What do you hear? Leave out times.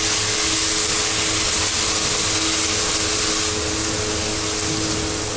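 Tomato purée sizzling in a pan of browned onions and hot mustard oil while it is stirred.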